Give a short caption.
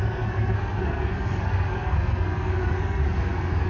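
Amtrak P42 Genesis diesel locomotive at the head of a passenger train, its engine running as a steady low drone with a held hum.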